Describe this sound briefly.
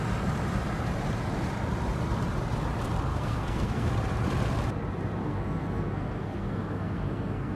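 Steady road and wind noise from inside a moving car, over a low steady hum from the engine and tyres.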